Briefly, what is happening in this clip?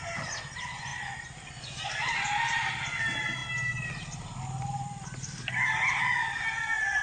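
Native chickens in a backyard flock clucking and crowing, one call after another.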